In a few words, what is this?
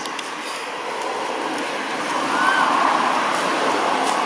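noise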